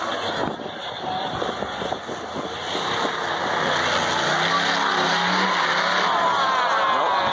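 Monster truck engine running and revving as it holds a two-wheel stand and then drives off, its revs climbing about four and a half seconds in. Arena crowd noise and shouting sit under it and grow louder near the end.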